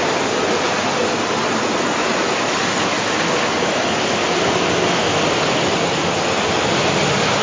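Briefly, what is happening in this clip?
S-gauge model trains running on the layout's track.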